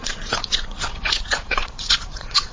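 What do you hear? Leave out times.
Close-miked eating of cooked crustaceans: shells cracking and being pulled apart by hand, with biting and chewing of the meat. Many sharp cracks follow one another quickly.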